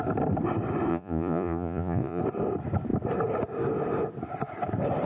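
Small camera drone's propellers whirring close by, a steady hum made of several wavering tones, with a brief dip about half a second in.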